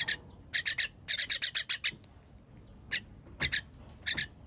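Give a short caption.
Common myna giving harsh, buzzy begging calls while it gapes for food from a hand.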